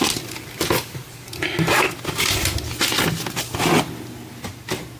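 Clear plastic bag crinkling and rustling in the hands as decal sheets are slid back into it, with some paper and cardboard handling; irregular crackles that die down near the end.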